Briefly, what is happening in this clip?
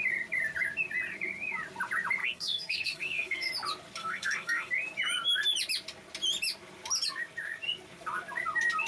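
Male white-rumped shama singing hard, a long run of rapid, varied whistled and chattering phrases with short breaks between bursts. Such heavy singing is a sign of a male in breeding condition.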